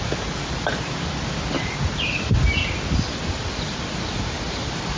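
Metal parts of a scroll AC compressor being handled during teardown: a light click about a second in and a dull knock around halfway, over a steady outdoor background with a few faint bird chirps.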